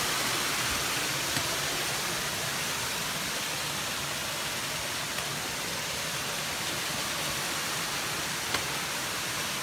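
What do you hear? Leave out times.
A few faint taps.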